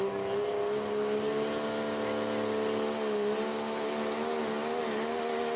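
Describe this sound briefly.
Turbocharged diesel Ford Super Duty pickup pulling a sled at full throttle.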